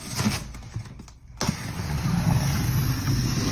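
Clear packing tape ripped off along the seam of a cardboard shipping box: a little handling of the box, then a long tearing rip that starts suddenly under two seconds in and runs over two seconds, ending with a sharp snap.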